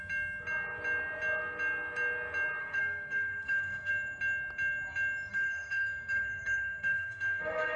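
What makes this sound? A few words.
crossing bell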